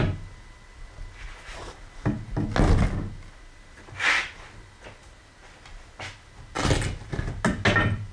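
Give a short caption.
Irregular thumps, knocks and rustles as a thick slab of sofa foam padding is pulled up and handled over a wooden seat frame with elastic webbing straps.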